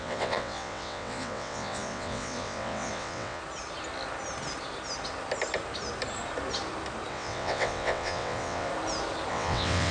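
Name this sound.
birds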